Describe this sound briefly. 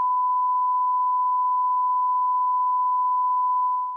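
Steady high-pitched test tone.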